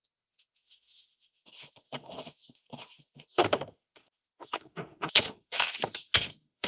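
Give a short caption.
Sharp knocks and clacks of a knife and a hinged wire grill basket of baked fish being handled on a wooden cutting board and stone counter.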